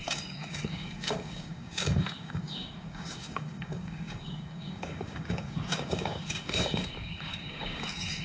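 Light handling noises: scattered small clicks and taps as paracord is tied and a carabiner is clipped onto a stainless steel transom wheel bracket, with one sharper click about six and a half seconds in. A faint steady low hum runs underneath.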